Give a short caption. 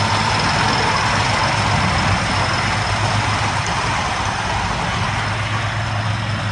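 Live steam model locomotive hissing steam.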